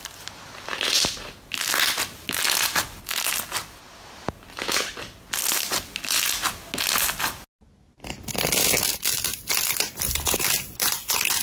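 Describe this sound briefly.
Slime and clay ASMR handling sounds in three parts. First, the dried crust of a clay heart cracking and crinkling under the fingers.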